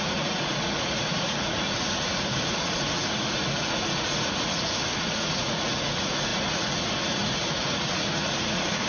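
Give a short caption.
Wet sandpaper rubbed back and forth by hand over the soapy, wet finish of a wooden half-hull model: a soft, steady rubbing hiss with faint stroke-by-stroke pulses. The finish is being wet-sanded smooth ahead of priming.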